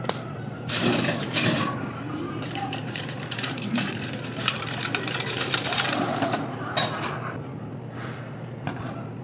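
A metal spoon stirring iced coffee in a glass, clinking again and again against the glass and ice, over a steady low hum. A louder burst of noise comes about half a second in.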